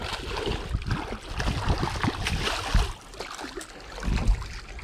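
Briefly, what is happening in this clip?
A hooked lake trout thrashing and splashing at the water's surface right beside the boat.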